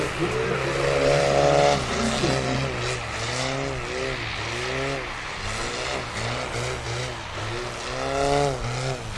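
Engine of a giant 50% scale Piper Clipped Wing Cub RC model, a Valach/Fiala 280 B4, running in aerobatic flight. Its note rises and falls in pitch over and over, about once a second.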